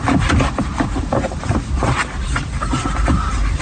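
Microfiber towel rubbing and buffing the black plastic of a car's centre console around the cup holders: soft, irregular scuffs and a few small taps.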